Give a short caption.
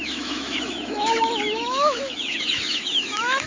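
Flock of young Leghorn and Black Australorp chickens clucking and cheeping.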